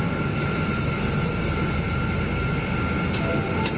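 Steady cabin noise inside a Boeing 777-200 during pushback: a low rumble and hiss with a steady high whine held over it. A couple of faint clicks come near the end.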